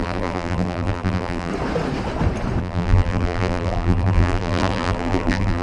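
Wind buffeting the microphone, gusting louder about halfway through, over choppy water slapping at a small boat's hull, with a few faint knocks near the end.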